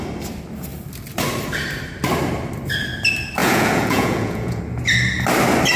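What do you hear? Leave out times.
Badminton rackets striking a shuttlecock in a quick drill rally: about ten sharp hits, each ringing out in a large hall's echo. Short high squeaks follow a few of the hits.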